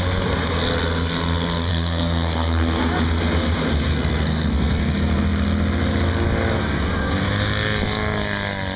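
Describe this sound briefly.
Several off-road racing buggy engines running hard, their pitch rising and falling as the buggies accelerate and lift through a corner.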